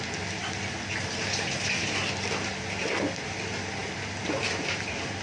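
Chopped garlic frying in hot ghee with cumin and chillies in a small tempering pan, sizzling and crackling steadily with scattered pops, a couple of them sharper. The garlic is being browned for a tadka.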